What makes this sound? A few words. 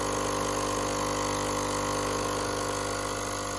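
coffee machine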